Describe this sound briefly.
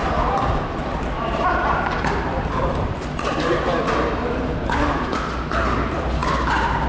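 Pickleball paddles striking the plastic ball, heard as sharp pops scattered irregularly through play, over background chatter of voices.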